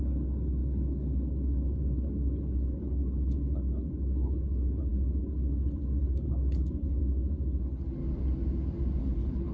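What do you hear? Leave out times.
Cabin noise inside a Boeing 737-700 taxiing: a steady, loud low rumble from its CFM56 engines and airframe, with a steady hum above it.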